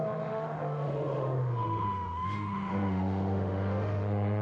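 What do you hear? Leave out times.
Drift cars' engines revving up and down through the corners, the pitch rising and falling again and again, with short spells of tyre squeal as the cars slide.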